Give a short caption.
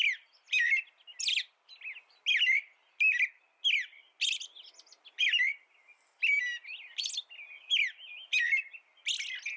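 American robin singing.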